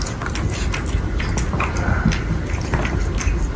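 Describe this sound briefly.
Siberian kitten chewing raw food, a faint, irregular run of small chewing clicks.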